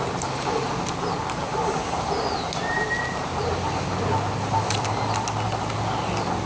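Outdoor background with faint calls of small birds, including a short whistled note about two and a half seconds in, a few sharp clicks, and a low hum that sets in about halfway.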